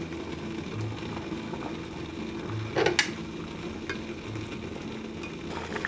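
Bagels boiling in a pan of water, with a steady bubbling hiss. About two and a half seconds in, a brief loud splash as another bagel is dropped into the boiling water, then a few light clicks of a spatula.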